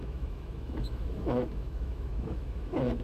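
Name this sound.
windshield wiper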